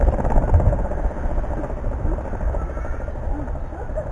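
Skateboard wheels rolling over paving tiles, a steady rumble that slowly fades as the board moves away.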